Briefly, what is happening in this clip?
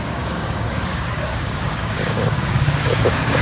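Low, steady rumble of a motor vehicle engine, growing slightly louder.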